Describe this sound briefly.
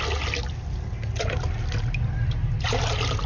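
Water poured from a plastic bowl into an aluminium cooking pot, splashing in two pours.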